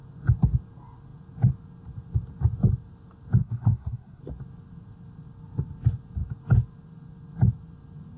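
Computer keyboard being typed on: irregular dull keystrokes in short runs, picked up by the recording microphone, over a faint steady hum.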